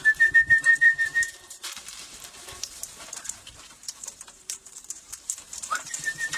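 A parrot's whistled call: a note that slides up, then holds as a fluttering whistle for about a second and a half. The same call comes again more faintly about five and a half seconds in, among scattered chirps.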